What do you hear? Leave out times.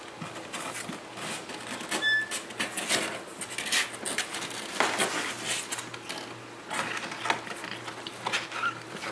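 Kittens mewing.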